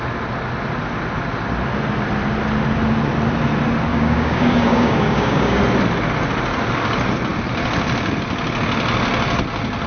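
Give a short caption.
Diesel buses moving off at close range.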